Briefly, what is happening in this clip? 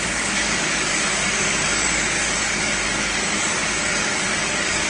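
Electric multiple unit standing at the platform, its auxiliary equipment (ventilation fans and converters) running with a steady hum and hiss under a thin high whine.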